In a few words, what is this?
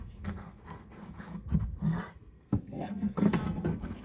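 trowel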